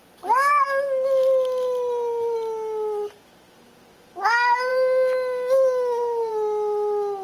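Domestic cat yowling at another cat through a glass door: two long drawn-out yowls of about three seconds each, each sweeping up at the start, then holding and slowly falling in pitch. This is a territorial standoff call.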